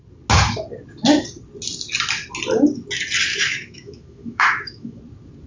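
Eggs being cracked on the rim of a glass mixing bowl: a sharp knock about half a second in, then short crackling and rustling as the shells are pulled apart and the eggs drop into the bowl.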